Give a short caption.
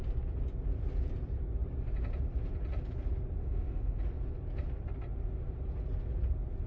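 Steady low rumble of a double-decker coach on the move, heard inside the upper-deck cabin.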